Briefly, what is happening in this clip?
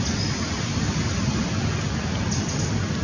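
Steady rushing background noise, even throughout.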